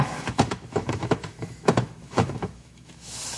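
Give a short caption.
A series of irregular knocks and clunks from equipment cases and boxes being handled.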